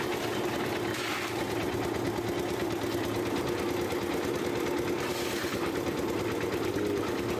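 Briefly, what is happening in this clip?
Engine of an abaca fibre-stripping machine running steadily under load, with a constant hum.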